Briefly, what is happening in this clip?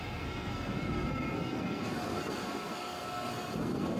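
Car ferry's machinery droning steadily with thin whining tones as its bow visor is raised.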